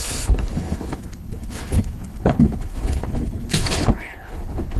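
Scattered knocks and rattles of gear being handled on a fishing boat, over a low steady rumble; two of the loudest knocks come close together a little under four seconds in.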